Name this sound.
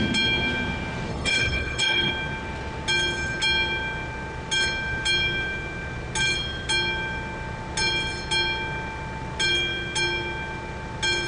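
crossing bell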